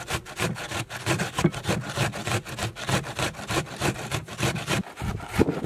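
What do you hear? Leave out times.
A red onion being grated on a handheld metal grater.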